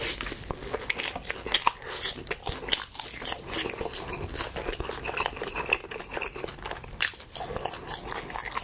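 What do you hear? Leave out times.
Close-miked eating: crunchy bites into a sauce-coated fried skewer and chewing with the mouth open, with many sharp crunches and smacks throughout.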